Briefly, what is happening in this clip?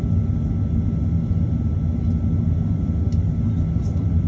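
Steady low rumble of a Boeing 737-900's CFM56 turbofan engines at idle, heard inside the cabin.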